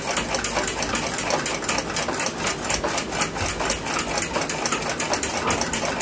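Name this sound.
clock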